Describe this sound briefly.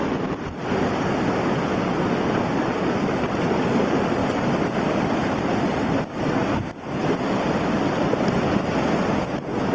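Steady rushing noise of running water, broken off abruptly for a moment a dozen or so times.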